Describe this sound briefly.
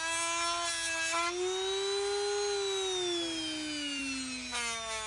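Handheld rotary tool with a small bit grinding and shaping carved wood: a steady high motor whine with a grinding rasp.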